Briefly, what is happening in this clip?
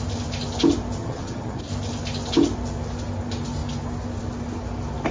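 Shower water running steadily.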